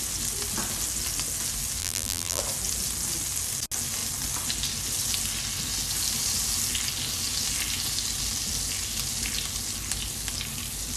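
A stick of garlic butter sizzling as it melts in a hot non-stick wok, a steady crackling hiss. A wooden spoon pushes the butter around in the pan. The sound drops out for an instant a little before halfway.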